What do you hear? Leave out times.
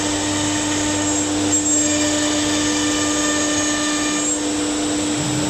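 Automatic nesting CNC router at work, its spindle running with a steady high-pitched whine over a machine hum, along with the hiss of its suction.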